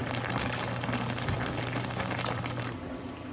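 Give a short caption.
Chicken stew in red broth bubbling steadily in a stainless pot on a portable gas stove.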